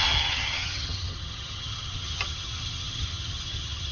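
A brief sizzling hiss of flux under a hot soldering iron on a circuit board, fading within about a second. A small tap follows about two and a half seconds in. A steady low electrical hum runs underneath.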